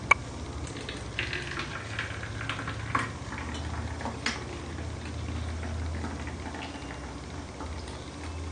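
Thin rice-flour batter pouring from an enamel pot into a plastic bottle: a faint trickle into the bottle, with a few light clicks.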